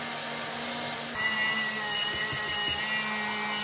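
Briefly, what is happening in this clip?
Electric angle grinder running with an abrasive disc, grinding rust and old paint off metal parts. A steady motor whine runs throughout.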